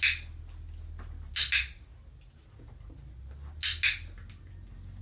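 Dog-training clicker clicked three times, about two seconds apart, each a quick double click, marking the dog's right move for a treat.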